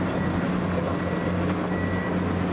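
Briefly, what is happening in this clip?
Diesel excavators and other heavy machinery working in a rock-and-dirt excavation pit, engines running steadily.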